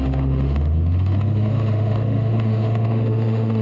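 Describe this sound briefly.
Dirt-track race car engine heard on board, running loud and hard under throttle.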